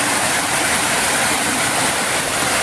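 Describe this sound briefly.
Stream water rushing over rocks: a steady, even hiss with no break.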